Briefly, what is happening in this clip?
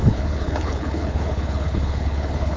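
Motorcycle engine running steadily on the move, under a constant low rumble of road and wind noise.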